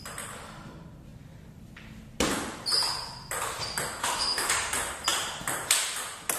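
Table tennis rally: the ball clicking sharply off the rubber paddles and the table in quick back-and-forth alternation, about a dozen strikes, starting after a quiet lull of a couple of seconds.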